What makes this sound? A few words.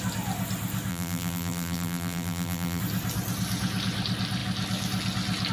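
frying oil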